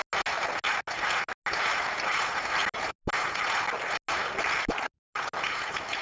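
Audience applauding, the sound chopped by frequent abrupt split-second dropouts to silence.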